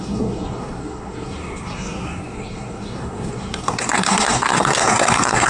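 A group of people applauding, breaking out suddenly about three and a half seconds in, dense and irregular. Before it there is a quiet stretch with a few faint high chirps.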